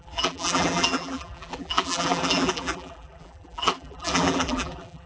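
A canoe's outboard motor being pull-started three times, each pull a sharp snap followed by about a second of the engine turning over without catching: the engine is not working.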